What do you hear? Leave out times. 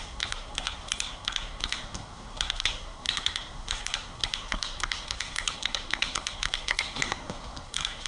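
Keystrokes on a Typemaster 180 mechanical keyboard fitted with lubed C3 Equalz Tangerine v2 linear switches, a brushed stainless steel plate and GMK keycaps. The clacks come in quick runs with short pauses between them.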